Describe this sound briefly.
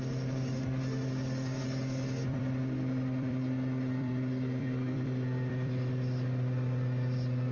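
Piaggio Ape 50's small two-stroke engine running at a steady cruising speed, a constant low drone.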